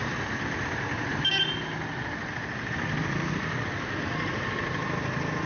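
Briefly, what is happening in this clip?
Street traffic: motorcycle and auto-rickshaw engines running and passing, a steady rumble that swells and fades.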